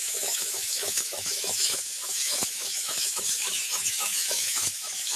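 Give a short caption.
Chef's knife chopping fresh mint on a wooden cutting board.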